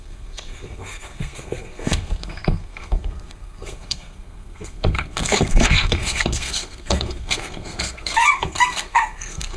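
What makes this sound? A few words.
puppy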